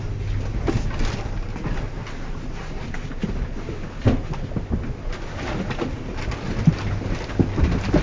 Öresundsbron, Sweden - Øresund train
Into the Øresund train, called Öresund in swedish. This is a train which begins from Copenhagen (Denmark) and goes to Malmö (Sweden). The train rides into a tunnel in Denmark and 'into' a bridge in Sweden. This recording is the end of the course, arriving in Malmö.
17 April 2019